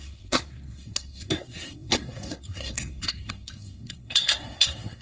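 Someone eating cooked snails: irregular sharp clicks and wet smacks of chewing, mixed with snail shells being handled on a metal plate.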